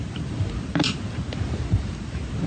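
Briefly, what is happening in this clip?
Light, irregular clicks and taps from hands working a metal drain strainer fitted into a plastic tub sink.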